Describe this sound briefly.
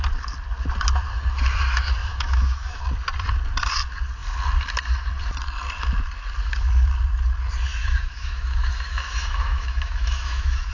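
Hockey skate blades scraping and carving on outdoor ice, with scattered clicks of sticks and puck, under a steady low rumble of wind on the microphone.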